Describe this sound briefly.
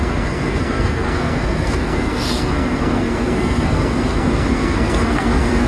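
A train passing along the station track.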